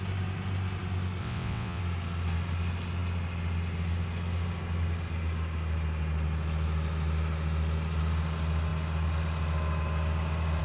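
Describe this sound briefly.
John Deere tractor's diesel engine running steadily as it pulls front and rear mowers through grass, a constant low drone.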